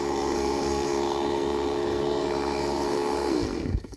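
Stihl chainsaw engine running steadily, then winding down with a falling pitch and stopping near the end.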